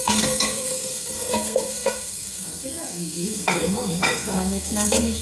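A wooden spoon stirring and scraping in a stainless steel stockpot, knocking against the pot about eight or nine times at irregular intervals, over a faint sizzle of chopped aromatics dry-sautéing without oil.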